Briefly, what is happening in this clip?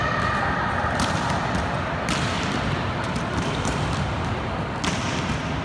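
Volleyballs being hit and landing in a large indoor sports hall: scattered sharp slaps and thuds over a steady din of the hall.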